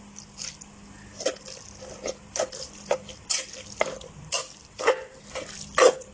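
Metal spoon mixing and mashing wet catfish paste in a mortar after water has been added: wet squelching with a stroke about twice a second, the spoon knocking the mortar, loudest near the end.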